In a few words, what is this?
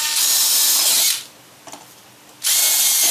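cordless drill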